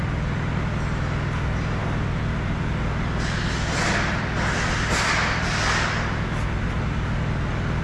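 Steady low hum of an idling truck engine. Between about three and a half and six and a half seconds in comes a run of rustling swishes from a nylon ratchet strap being handled and rolled up, and a short knock near the end.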